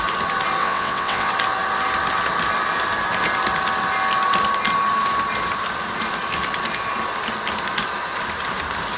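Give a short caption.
Rapido F40PH model diesel locomotive running along model track: a quiet, dense patter of small clicks from the wheels and drive over a faint steady whine.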